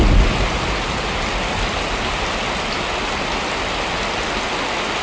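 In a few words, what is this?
thunderstorm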